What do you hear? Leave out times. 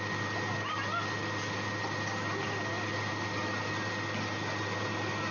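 Steady whirring roar of a foundry melting furnace's air blower, with a low hum and a thin high whine, as molten metal is tapped into a ladle. Brief men's calls come through now and then.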